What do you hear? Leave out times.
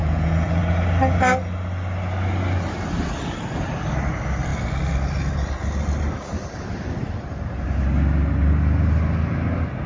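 Heavy diesel trucks pulling away and passing at an intersection, engines climbing and dropping in pitch as they shift through the gears.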